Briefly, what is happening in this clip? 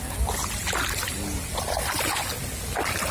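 Water splashing and sloshing as people wade and work a cast net in shallow river water.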